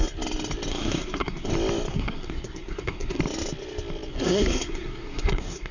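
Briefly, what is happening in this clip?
Small dirt bike engine revving up and down again and again while riding at low speed, its pitch rising and falling throughout. Occasional sharp thumps are mixed in.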